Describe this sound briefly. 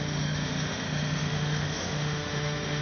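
Wolverine hops harvester running as its hydraulic valve levers are worked.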